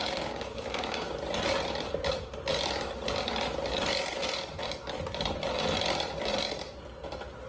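Electric hand mixer running on low, its beaters churning and scraping through a thick, crumbly graham cracker crumb mixture in a bowl. A steady motor whine sits under an uneven rattle and scrape that swells and dips as the beaters move around the bowl.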